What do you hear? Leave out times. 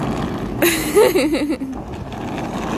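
Steady outdoor rumble of road traffic and cars at an airport drop-off lane.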